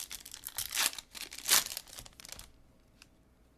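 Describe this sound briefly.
Foil trading-card packs being torn open and crinkled in the hands.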